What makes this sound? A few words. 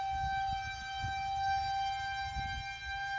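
warning siren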